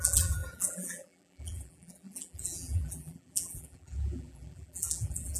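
Close-up eating sounds: crisp, crackly rustling of fresh herb leaves being picked off their stems by hand, with chewing of raw vegetables, in short irregular bursts.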